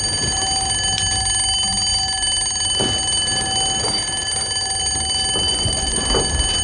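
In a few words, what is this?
alarm clock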